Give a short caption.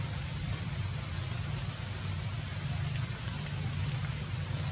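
Steady outdoor background noise.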